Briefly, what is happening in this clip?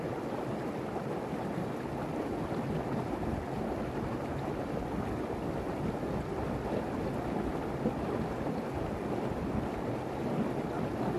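Mountain stream rushing and splashing over rock ledges in a small cascade: a steady, unbroken rush of water.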